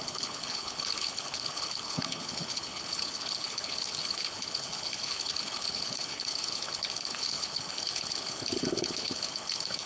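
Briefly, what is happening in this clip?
Underwater ambience picked up by a camera.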